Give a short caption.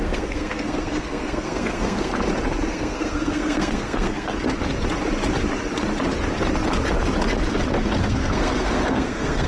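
Mountain bike riding downhill on a dirt trail: tyres rolling over dirt and leaves, with wind buffeting the microphone as a heavy rumble.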